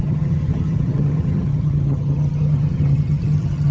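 Car engine running steadily at an even, low pitch.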